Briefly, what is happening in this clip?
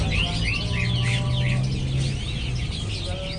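Fischer's lovebird chattering continuously: a fast, unbroken stream of short, high chirps and squeaky sweeps.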